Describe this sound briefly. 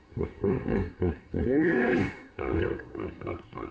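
Hippos calling.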